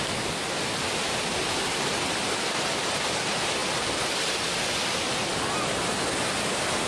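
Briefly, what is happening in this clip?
Big ocean waves breaking on a beach.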